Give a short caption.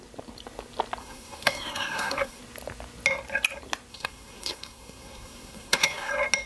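Close-up eating sounds: a person chewing and taking spoonfuls of pap, a smooth corn porridge, with sharp clicks of a metal spoon against the bowl.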